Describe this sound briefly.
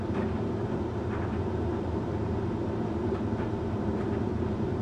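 Hoover Link X Care condenser tumble dryer running mid-cycle on a load of shirts: a steady motor, fan and turning-drum hum, with irregular light clicks and taps as the shirts tumble in the drum.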